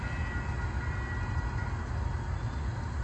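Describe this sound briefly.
Cuyahoga Valley Scenic Railroad diesel-hauled passenger train running along the track with a steady low rumble.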